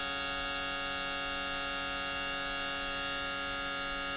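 Steady accompanying drone holding one pitch with many even overtones, sounding alone between chanted verses of a devotional hymn.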